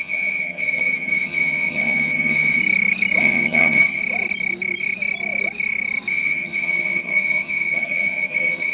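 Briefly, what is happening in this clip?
Night ambience: a steady, high-pitched insect trill, typical of crickets, with frogs croaking faintly underneath.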